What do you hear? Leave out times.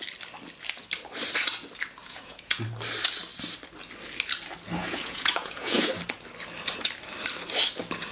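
Wet eating sounds of fufu and okra stew with goat meat eaten by hand: chewing, lip-smacking and squelching, a rapid irregular run of short wet clicks and smacks.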